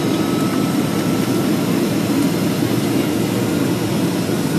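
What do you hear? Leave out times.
Steady cabin drone of a Boeing 737's jet engines and rushing airflow in the climb after takeoff, heard inside the cabin by the wing, with a faint high whine above it.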